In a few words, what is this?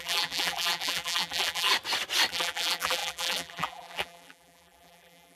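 bow saw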